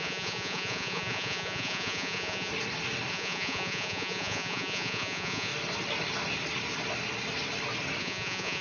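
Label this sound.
running water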